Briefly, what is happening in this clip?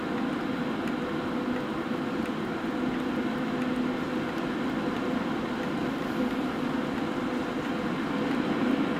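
Electric inline duct fan running steadily: an even rush of air with a steady low hum.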